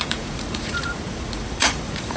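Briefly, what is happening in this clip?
Scattered sharp clicks and knocks of a Nokia N97's plastic back cover being handled and removed.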